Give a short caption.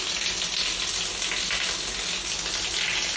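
Water spattering steadily onto a wet tiled floor, a continuous crackly hiss full of tiny drip clicks, like a shower running.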